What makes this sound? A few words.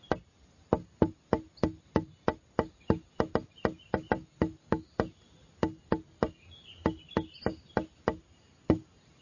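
clicking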